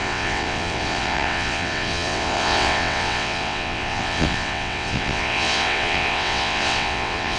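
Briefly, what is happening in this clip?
Boeing 747 freighter's four jet engines running with a steady roar and high whine.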